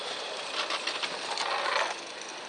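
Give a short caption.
Steady background noise of a large exhibition hall.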